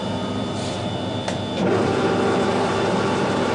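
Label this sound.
metal lathe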